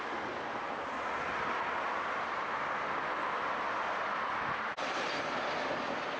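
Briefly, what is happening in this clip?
Train running on the tracks through a station: a steady rolling rumble of wheels on rails.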